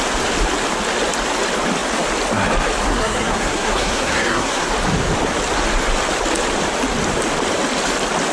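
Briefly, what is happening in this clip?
Shallow trout stream running fast over a rocky riffle: a steady rush and burble of water, with a low rumble underneath.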